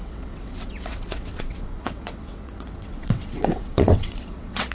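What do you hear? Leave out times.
Trading cards and their packaging being handled: scattered soft slides and taps of cards and short rustling, tearing and crinkling sounds of wrappers, separated by quiet gaps.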